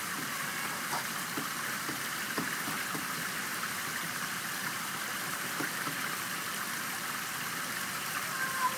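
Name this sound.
cat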